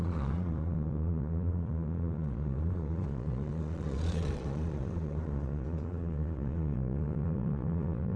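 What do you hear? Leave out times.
Steady engine and road noise inside a moving car's cabin.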